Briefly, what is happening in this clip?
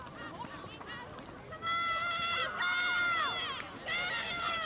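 Young, high-pitched voices shouting on a youth football sideline, in two loud bouts.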